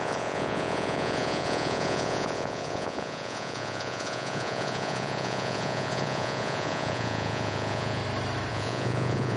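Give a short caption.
Side-by-side UTV engine running as the machine drives over rough ground.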